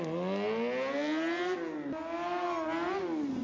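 Sportbike engine revving hard during a stunt run, its pitch climbing and falling back twice while the rear tyre spins and smokes.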